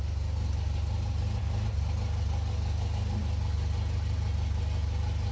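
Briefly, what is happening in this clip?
An engine idling steadily: a loud, even low hum that does not change.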